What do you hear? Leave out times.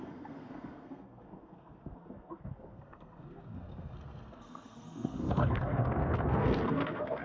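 Scuba diver's exhaled breath bubbling out of a regulator underwater.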